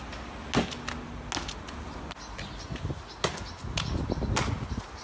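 Trainers striking brick and stone as a free runner takes off and lands on a wall: a few sharp knocks over a steady low rumble.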